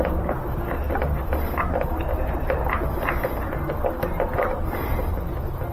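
Light, irregular clicks and taps of hand tools and parts being handled on a motorcycle, about two or three a second, over a low steady hum.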